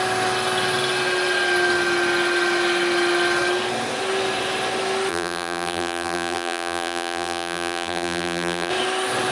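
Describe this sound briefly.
Electric drill boring into a Defiant deadbolt, heard through the closed door: a steady motor whine.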